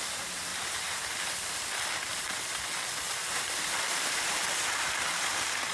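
Skis hissing and scraping over packed, groomed snow as they slide downhill, growing louder about two-thirds of the way through. A faint steady low hum sits underneath.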